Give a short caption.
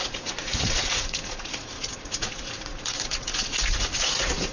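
Shiny trading-card pack wrappers crinkling and tearing as packs are opened by hand, with cards being handled, in irregular rustling bursts.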